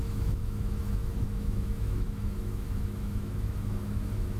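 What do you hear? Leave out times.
Steady low rumble with a constant droning hum, like a machine or engine running without change.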